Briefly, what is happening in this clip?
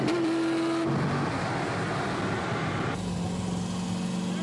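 Corvette V8 heard from inside the cabin.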